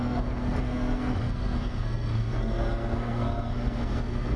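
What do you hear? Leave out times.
BMW E30 rally car's engine running hard under load at fairly steady revs, with the note shifting slightly a couple of times, heard from inside the stripped cabin along with road and drivetrain noise.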